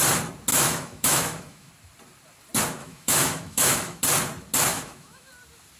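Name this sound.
knocking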